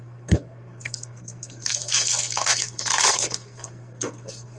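Trading-card pack wrapper crinkling and tearing as it is opened, a dense crackle lasting about two seconds in the middle. A single knock about half a second in, as cards are set down.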